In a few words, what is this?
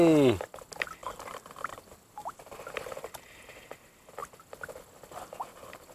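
voice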